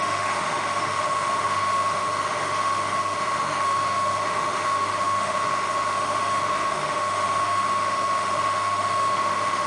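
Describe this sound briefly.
Milling machine running, with a large end mill cutting a radius into a block of steel: a steady machine hum with a constant high whine.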